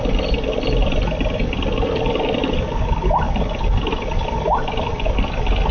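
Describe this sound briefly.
Computer fan humming steadily, with a few faint clicks scattered through.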